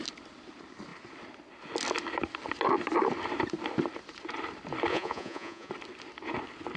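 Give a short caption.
A hiker's footsteps and gear moving over rock: scattered sharp clicks and scuffs.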